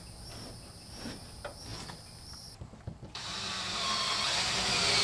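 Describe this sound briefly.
Cordless drill driving a screw up through a ceiling panel into the framing.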